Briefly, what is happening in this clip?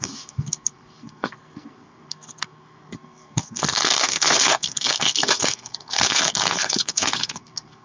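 A cardboard blaster box of 2018-19 Upper Deck Series 1 hockey cards and its foil card packs being torn open and crinkled by hand. The tearing comes in several noisy bursts.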